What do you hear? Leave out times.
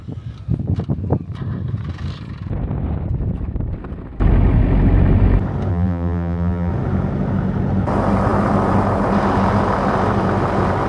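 Toyota Hilux V6 pickup driving on a sandy desert track: a steady engine drone with road and tyre noise.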